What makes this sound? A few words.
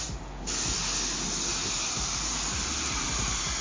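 spray gun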